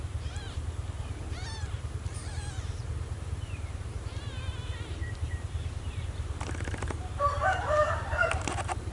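A rooster crowing in the background near the end, a rough call lasting about a second and a half, with small birds chirping faintly earlier, over a steady low hum.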